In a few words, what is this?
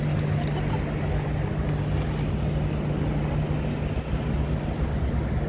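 engine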